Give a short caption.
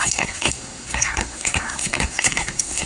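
A tiny poodle puppy gnawing on a hard chew.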